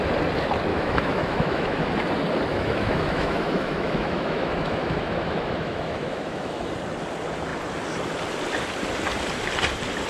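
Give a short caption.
Creek water rushing steadily over a shallow, stony riffle.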